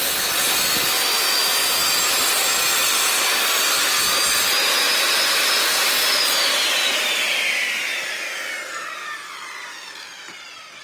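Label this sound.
circular saw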